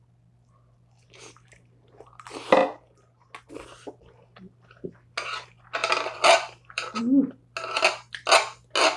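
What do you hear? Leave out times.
A person eating spicy stir-fried noodles and grilled pork belly close to the microphone.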